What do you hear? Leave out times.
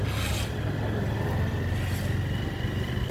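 Honda motorcycle running in city traffic, engine hum and road noise throughout.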